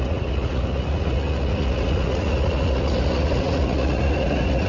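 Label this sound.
diesel locomotive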